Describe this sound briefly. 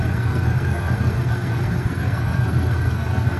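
Homemade magnet-crankshaft machine with a heavy flywheel running steadily, driven by a small 12 V electric motor: a continuous low mechanical hum and rattle with a steady high-pitched tone over it.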